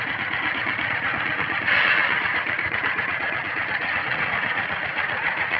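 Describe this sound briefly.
A two-wheel power tiller's single-cylinder diesel engine running with a fast, even chugging while it pulls a trolley across a field.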